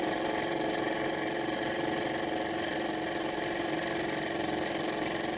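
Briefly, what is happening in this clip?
Small model alpha-type Stirling engine running fast and steady on an oxyhydrogen (HHO) torch flame, driving a tiny DC motor as a dynamo: a continuous mechanical whir with a steady whine.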